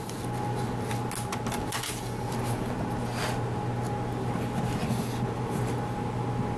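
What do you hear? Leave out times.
Paper pages of a book being handled and turned.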